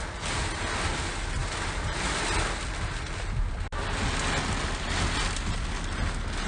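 Derecho storm: torrential rain pounding and hissing, with strong gusting wind buffeting in a heavy low rumble. The sound drops out for an instant about halfway through.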